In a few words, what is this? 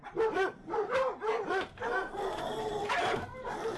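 dog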